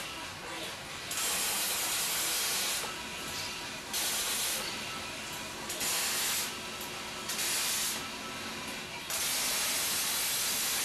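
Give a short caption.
Industrial welding robot's arc.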